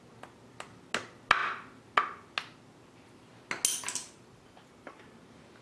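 Metal engine parts knocking and clinking as a Yamaha 1KT two-stroke cylinder is worked loose and lifted off its studs and piston. About eight sharp knocks with a brief ring, several close together around three and a half seconds in, then only faint handling.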